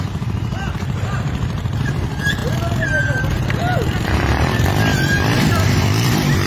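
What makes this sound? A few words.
motorcycle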